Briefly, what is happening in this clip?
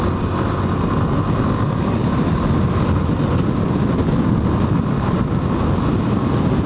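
Yamaha Factor 150 single-cylinder motorcycle engine running steadily under way, mixed with wind rushing over the microphone. The sound holds steady throughout.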